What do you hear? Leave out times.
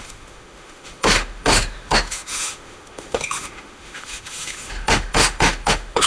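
Blade chopping on a wooden board, each stroke a sharp knock with a dull thud.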